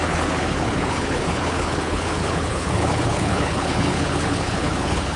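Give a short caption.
Classic car engine idling steadily, a low even rumble, under a constant rush of surf and wind.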